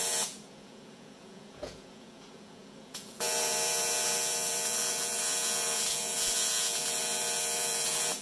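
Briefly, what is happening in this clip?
AC TIG welding arc on aluminium buzzing steadily with a hiss, as a tube handle is welded to the boat hull.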